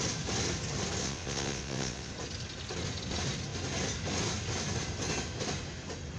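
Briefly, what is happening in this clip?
Long CSX freight train of empty coal hopper cars rolling past, with a steady low rumble and the wheels clacking over the track again and again.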